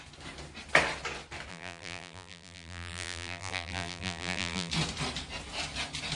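A pet dog panting in a steady run of short breaths, with a single sharp knock about half a second in.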